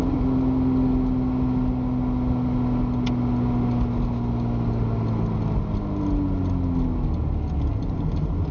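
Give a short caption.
Swapped-in Toyota 2GR-FE 3.5-litre V6 in a mid-engined Toyota MR2, heard from inside the cabin: its pitch falls as the car slows almost to a stop, and it runs as a low rumble for a while.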